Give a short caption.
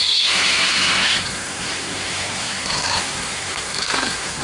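Domestic cat purring faintly while being stroked.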